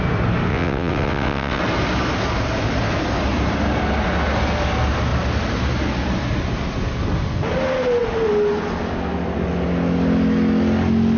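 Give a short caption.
Jet airliners taking off, their turbofan engines at takeoff power.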